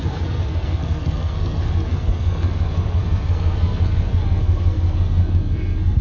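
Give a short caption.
Ram 2500 Heavy Duty pickup's engine idling steadily, a constant low hum.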